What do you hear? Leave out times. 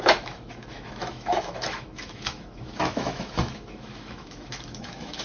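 Bowman baseball card packs being torn open and handled.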